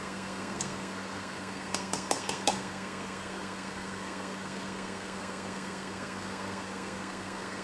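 Steady mechanical hum with a constant low tone. There is a single sharp tick just after the start and a quick run of four or five sharp ticks about two seconds in.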